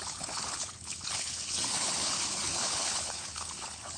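A net full of small fish flapping on wet mud, a dense wet crackle and splatter that grows louder about two seconds in.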